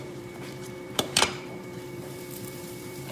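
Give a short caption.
A few scattered knocks of a Chinese cleaver on a thick wooden chopping block as lemongrass stalks are cut in half and handled.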